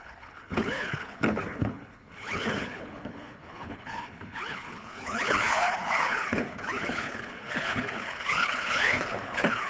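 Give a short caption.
Radio-controlled monster truck's electric motor whining up and down in pitch as the throttle is worked, with tyres spinning and throwing dirt, in repeated surges with short lulls between.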